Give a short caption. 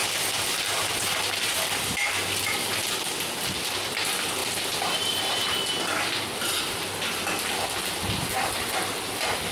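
Chopped onion, green chillies and herbs sizzling in hot oil in a kadai while a steel spoon stirs them, scraping and clicking against the pan.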